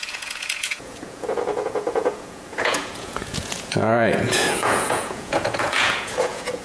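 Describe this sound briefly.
Small hand tools and metal screws, nuts and bolts clicking and clattering against a hard plastic RC truck body and the bench as the body hardware is tightened and the body handled. The clicks come irregularly, in bunches, with quieter gaps between them.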